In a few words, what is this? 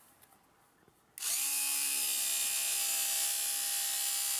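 electric scissors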